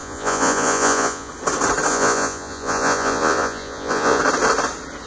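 Freight train tank cars rolling past, steel wheels clattering over the track in a steady repeating rhythm, a burst of clicks about every second and a quarter as each set of trucks goes by.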